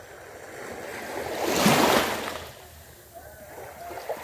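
Small waves washing onto the shore: one swells and fades about two seconds in, and another builds near the end.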